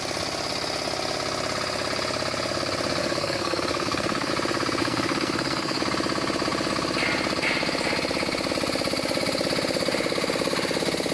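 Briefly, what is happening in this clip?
Two-wheel hand tractor's small single-cylinder engine running steadily under load as its cage wheels churn through a flooded rice paddy, puddling the mud for rice planting.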